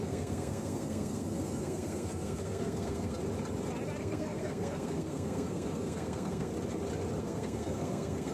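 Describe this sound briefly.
Combine harvester running at work while its unloading auger discharges threshed grain into a tractor trolley: a loud, steady engine-and-machinery noise with grain pouring.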